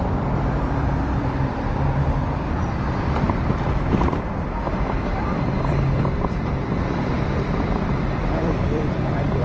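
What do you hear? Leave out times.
City street traffic heard while moving along the road.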